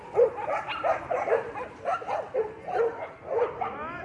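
Dog barking over and over, about two short barks a second, with a drawn-out whining yelp near the end.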